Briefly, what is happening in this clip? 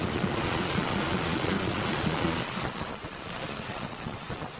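Steam paddle boat under way.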